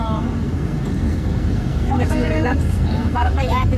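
Steady low road and engine rumble inside the cabin of a moving GMC SUV, with voices over it.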